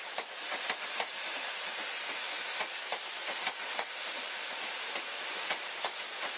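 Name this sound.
steam locomotive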